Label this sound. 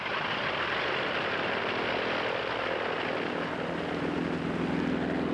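propeller airplane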